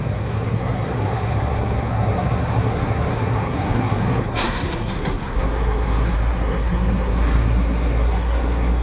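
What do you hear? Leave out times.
Heavy truck's diesel engine running under way, heard inside the cab, with a steady low rumble.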